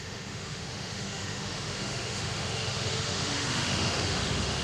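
Motor vehicle engine and road noise, a steady low rumble with a hiss that grows gradually louder as it approaches.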